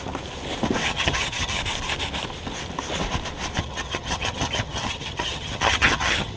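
A scouring pad is rubbed back and forth in quick strokes over the rusty cast-iron slideway of a 7307GT metal shaper, scrubbing off surface rust. The rubbing stops about six seconds in.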